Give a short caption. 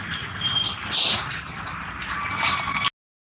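A bird calling repeatedly.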